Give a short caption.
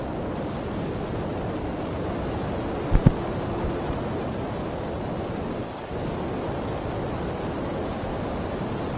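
Steady rush of wind and electric motor-and-propeller noise on a camera mounted on a battery-powered RC airplane in flight.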